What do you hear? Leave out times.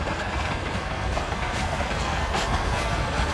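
Freight train wagons, grain hoppers giving way to tank cars, rolling steadily past: a continuous rumble of wheels with rhythmic clickety-clack over the rail joints.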